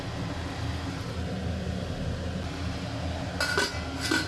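Curry simmering in a kadhai over a steady low hum; near the end a stainless-steel lid clinks twice against the pan as it is set on.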